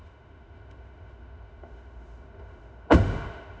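Rear door of a 2018 Toyota Camry shut once, a single sharp slam about three seconds in that dies away quickly, after faint handling noise.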